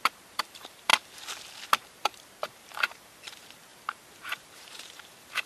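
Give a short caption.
Large chopping knife hacking into a cashew tree trunk, its blade striking and chipping the wood.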